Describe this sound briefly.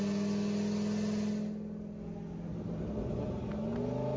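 Loud truck engine drone heard from inside the cab while driving, its note stepping up and down several times as it pulls away and settles. The occupants call it too loud.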